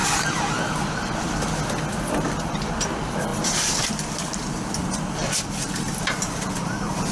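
Sharp metallic clicks and knocks from hand tools on bolts, scattered over a steady low mechanical hum.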